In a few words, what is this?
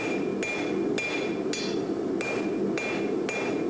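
hammer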